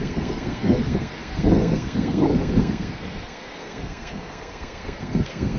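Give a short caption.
Wind buffeting the microphone in irregular gusts over a steady rushing hiss of the flooded Manjira river flowing under the bridge.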